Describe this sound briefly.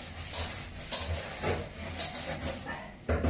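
A Labrador puppy shifting about on a rug over a tiled floor.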